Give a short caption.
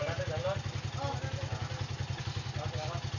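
A small engine or motor running steadily as a low hum with a fast, even pulse, with faint voices in the background.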